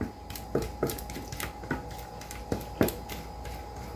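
Soft, irregular taps and scrapes of a spatula against a clear plastic blender jar as thick cake batter is scraped out of it into a pan, about six faint knocks in all.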